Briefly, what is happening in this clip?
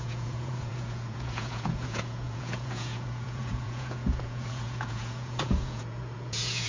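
Bathroom sink being cleaned: a few short hissing bursts.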